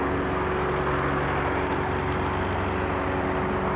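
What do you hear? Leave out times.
A motor engine running steadily.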